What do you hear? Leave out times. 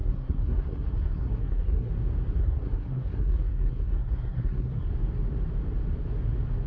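Steady low rumble of road and engine noise heard from inside a moving car's cabin.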